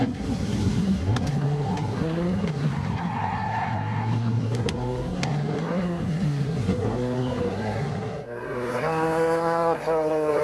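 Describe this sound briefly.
Ford Sierra RS Cosworth's turbocharged 2.0-litre four-cylinder engine at racing speed, heard mostly from inside the car, its pitch climbing and dropping again and again through hard acceleration and gear changes. Tyre squeal joins in as the car slides through corners.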